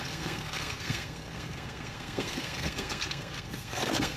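Blue plastic bag liner rustling and crinkling as it is pulled open and off a styrofoam fish box, with a loud crinkle about three and a half seconds in, over a steady low background hum.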